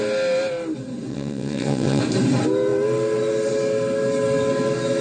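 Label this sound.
train whistle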